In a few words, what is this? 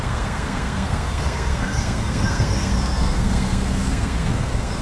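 ambient noise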